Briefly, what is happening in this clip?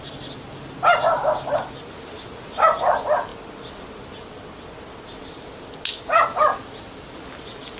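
A dog barking in four short runs of three or four barks each, with faint bird chirps in the background. A single sharp click comes just before the third run.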